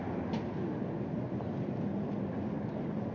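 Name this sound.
crowd ambience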